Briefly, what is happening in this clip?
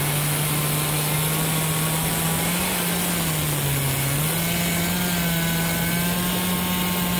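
GZ4350 two-stroke petrol chainsaw running under load as it cuts into the base of a large eucalyptus trunk. Its engine note dips and recovers several times as the chain bites.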